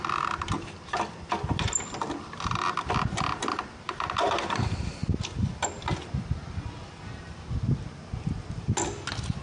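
Handling noise: scattered clicks, knocks and rustles as wires and parts of a CRT TV chassis are moved about on a bench, with one louder knock about halfway through.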